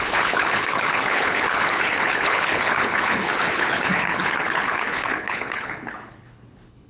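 An audience applauding: many hands clapping at once. The clapping starts suddenly, holds steady for about six seconds, then dies away.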